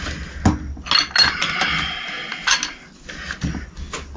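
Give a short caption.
Pipe wrenches working the threaded fittings and a 90° elbow on a sand-point well pipe as they are tightened.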